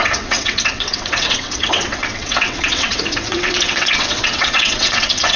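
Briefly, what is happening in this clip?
Whole spices (cumin seeds, black cardamom, bay leaves and cinnamon) sizzling in hot desi ghee in a kadhai, a steady dense crackle of small pops: the tempering stage, with the spices frying in the fat.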